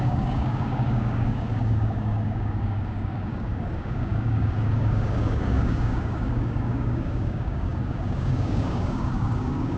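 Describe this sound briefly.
Street traffic on a wet city boulevard: vehicle engines running and passing over a steady hiss of tyres on the wet road.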